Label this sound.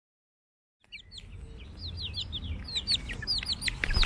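chick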